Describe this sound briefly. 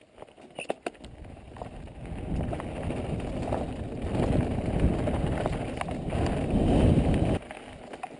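Mountain bike descending a rocky gravel trail, heard through an action camera's microphone: wind rumbling on the mic with tyres crunching over loose stones and the bike rattling over bumps.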